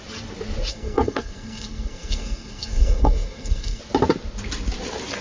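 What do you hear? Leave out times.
Scattered light clicks, taps and soft rustles of things being handled, irregular.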